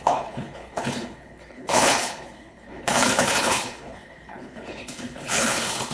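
Twist-on wire nut being screwed down onto a bundle of spliced wires, with the stiff copper wires scraping against each other and the electrical box in a series of rasping twists.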